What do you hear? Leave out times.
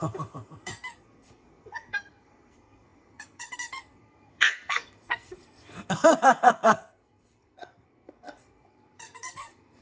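Small dogs yipping and giving short squeaky howls in scattered bursts.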